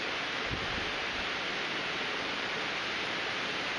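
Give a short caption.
Steady rush of splashing water from aquarium filtration running into a fish tank.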